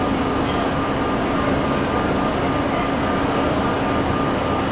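Subway train cars running past close by: a steady rumble of wheels on rail with a low hum and a faint higher tone.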